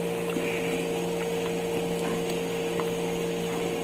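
Steady low electrical hum with faint background hiss, and a few faint ticks.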